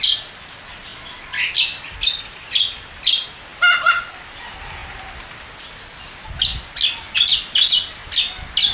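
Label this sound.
bird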